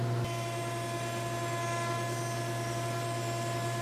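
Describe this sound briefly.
A 20-inch Jet planer with a helical cutterhead running steadily while it planes a board fed through at a slowed feed rate.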